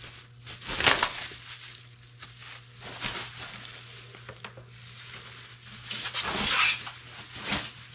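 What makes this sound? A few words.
plastic bag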